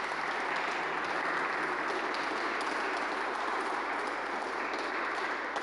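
Audience applause: dense, steady clapping from many hands.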